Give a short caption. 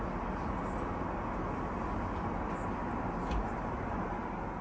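Steady rushing noise of airflow and engines inside an Airbus A380 cabin in flight.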